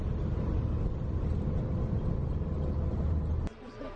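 A moving bus: steady low rumble of engine and road noise with a faint steady hum, heard from inside the vehicle, stopping suddenly a little before the end.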